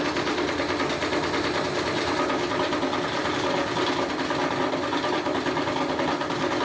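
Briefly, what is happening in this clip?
Universal washing-machine motor belt-driving a tumble-dryer drum at high speed.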